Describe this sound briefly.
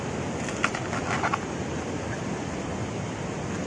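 Dry bamboo leaves and stalks crackling and snapping as bamboo shoots are gathered by hand.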